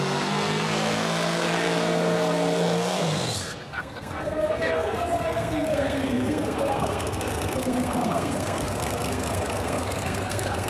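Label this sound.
race car engine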